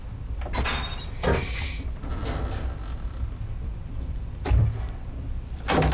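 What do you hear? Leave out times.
Water and a metal washbasin handled on a wooden bathhouse floor, with small splashes and scrapes.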